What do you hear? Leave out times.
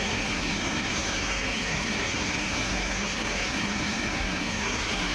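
Railway station platform ambience with a steady low hum.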